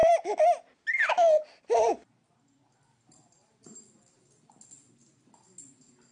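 High-pitched laughter in three short bursts, one with a falling squeal, over the first two seconds, then faint irregular clicking.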